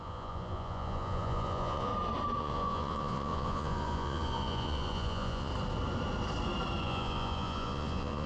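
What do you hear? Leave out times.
Z 50000 Francilien electric multiple unit running in along the platform.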